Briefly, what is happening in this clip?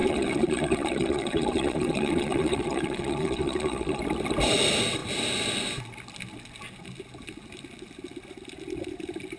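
Scuba diver breathing through a regulator underwater.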